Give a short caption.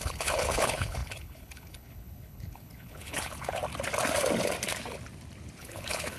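Water splashing and sloshing as a mesh net bag holding live fish is dragged and dipped into shallow water at the bank.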